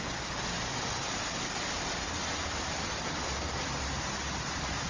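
Automatic car wash spraying water over a car: a steady, even hiss.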